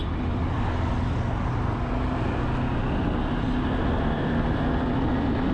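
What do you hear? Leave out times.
Road noise of a vehicle travelling along a multi-lane highway: a steady low rumble with an engine hum that drifts up and down in pitch.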